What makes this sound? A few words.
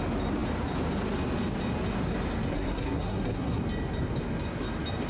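passenger train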